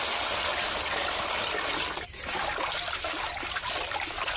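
Water pours from a vessel into a steel tub of raw mutton pieces. About halfway through the pouring stops, and hands slosh and splash the meat around in the water to wash it.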